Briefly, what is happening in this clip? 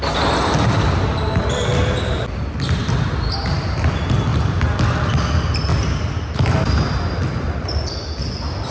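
Basketballs bouncing on a hardwood gym floor, with short sneaker squeaks, a few sharp impacts and voices in the background.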